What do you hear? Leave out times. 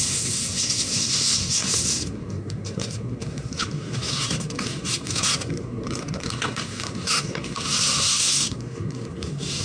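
A sheet of paper being folded into a paper airplane on a wooden tabletop: irregular bursts of rustling and crinkling as folds are pressed and creased, with scattered small clicks and taps between them, over a faint steady low hum.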